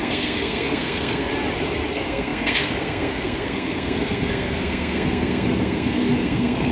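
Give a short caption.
Electric suburban local train (EMU) running along the station platform: steady rumble of wheels on the rails with a low hum, and a few sharp clanks as the carriages pass.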